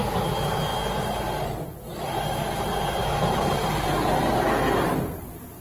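Pusher carriage of a Salvamac Salvapush 2000 optimising saw driving along its fence in a simulation run. The drive runs steadily for about two seconds, pauses briefly, then runs again a little louder for about three seconds before stopping.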